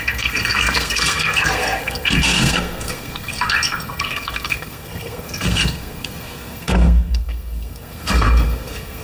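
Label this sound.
compressed air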